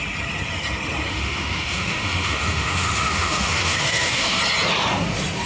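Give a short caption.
Steam locomotive running towards and passing beneath.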